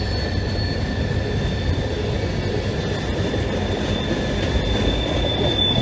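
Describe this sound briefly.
Mixed freight cars of a manifest train rolling past at close range: a steady rumble of steel wheels on rail.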